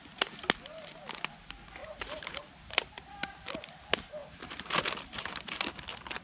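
Thin plastic bag of sugar being handled and worked open by hand: irregular crinkling with sharp crackles.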